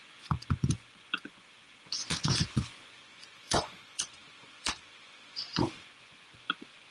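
Computer keyboard being typed on: a string of irregular, separate keystroke clicks, with a quick cluster a little before the middle.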